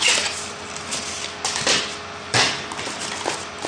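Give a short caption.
Handling noise from unpacking a cardboard phone box: the cardboard inner tray and lid scraping and tapping, and the plastic wrap of a cable crinkling, in irregular bursts.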